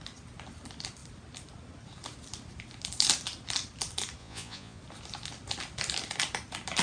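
Small toy packaging crinkling and tearing as it is picked open by hand: scattered crackles that thicken after a couple of seconds, with the loudest bursts near the middle and toward the end.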